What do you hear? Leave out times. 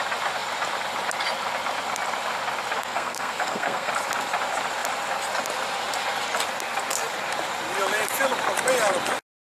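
Steady outdoor worksite noise with many small irregular clanks and clicks, typical of a tracked excavator working at a distance.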